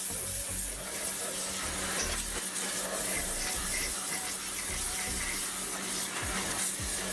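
Dedra 1900 W electric pressure washer blasting a jet of water against the dirty metal underside of a lawn mower deck: a steady hiss of spray with a steady hum underneath.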